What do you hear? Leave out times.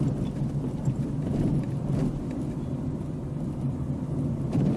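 A car driving slowly, with a steady low rumble of engine and tyres on the road. A few sharp knocks and rattles cut in.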